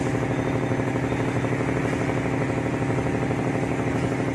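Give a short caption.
An engine running steadily at an even speed: a constant low hum with a fast, regular pulse.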